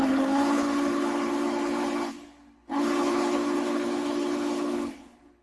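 Steam locomotive whistle sounding two long blasts of about two seconds each, a chord of several notes over a rush of steam. Two long blasts are the standard railroad signal that the train is about to move forward.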